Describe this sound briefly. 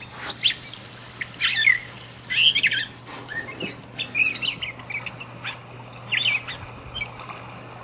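Recorded dawn birdsong played from a nature-sounds cassette on a portable tape player.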